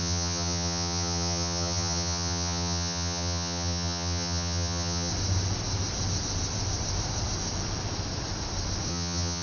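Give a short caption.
Steady rain falling, with a continuous high-pitched insect chorus running over it.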